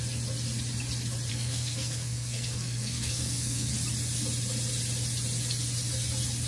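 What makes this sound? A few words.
water tap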